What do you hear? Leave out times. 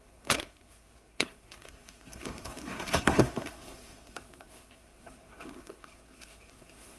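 Plastic and foil wrapping crinkling as gift items are handled, after a few sharp clicks.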